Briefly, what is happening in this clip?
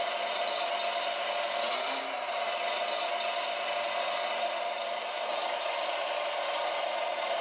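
Hydraulic pump of a working RC Volvo L250G wheel loader model running steadily, a mechanical whine with a lower hum beneath, as the loader works its boom and forks.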